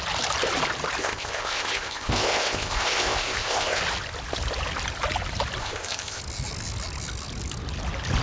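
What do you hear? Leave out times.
Shallow water sloshing and splashing around the legs of a wading angler playing a fish, with a low wind rumble on the microphone.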